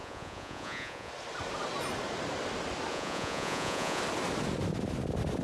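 Ocean surf breaking and washing on a beach, a steady rush that swells over the first few seconds. Near the end, wind buffets the microphone with a low rumble.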